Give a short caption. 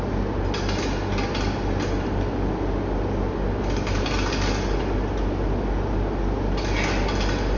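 Cable machine worked through pushdown reps.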